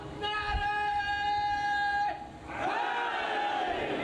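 A loud, high-pitched voice over a loudspeaker holds one long chanted note that breaks off a little over two seconds in. A second call then swells up and falls away: a devotional chant or slogan call of the kind that answers the recitation of durood.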